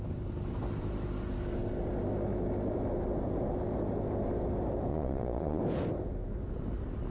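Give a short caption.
Motorcycle engine running under way on a winding road, with wind rumbling on the microphone.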